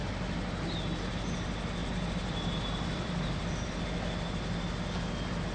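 Steady low mechanical drone with constant noise, unchanging in level, with a faint thin high whine over it.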